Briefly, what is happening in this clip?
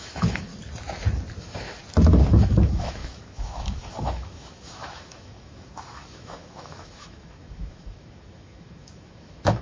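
Irregular knocks, scrapes and splashes as an inflatable kayak and paddles are handled at a pebble shore while people climb out, with footsteps on the stones.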